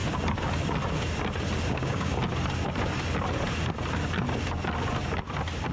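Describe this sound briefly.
HY400 high-speed center-split resaw running, splitting kiln-dried pine boards, with steady machine din and conveyor clatter.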